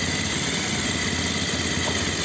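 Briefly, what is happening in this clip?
Bajaj Pulsar 220F's single-cylinder engine idling while its carburettor is tuned to cure missing at low rpm.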